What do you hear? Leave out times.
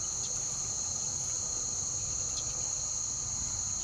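Steady insect chorus of crickets, a continuous high-pitched trilling.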